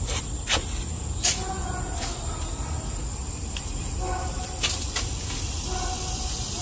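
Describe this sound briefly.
Steady high-pitched buzzing of insects in summer trees, with several sharp knocks scattered through it.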